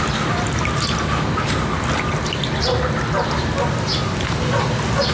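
Water dripping and soft wet squishing as raw chicken pieces are squeezed out by hand and dropped into a stainless steel bowl. Scattered small drips and ticks over a low steady background noise.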